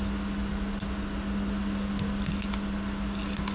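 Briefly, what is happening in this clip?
Small clicks and scratches of fingers handling an ETA 2824-2 watch movement and turning its crown.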